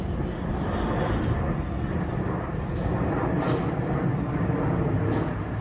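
Steady low rumble of a large passing vehicle, with a few brief sharp clicks.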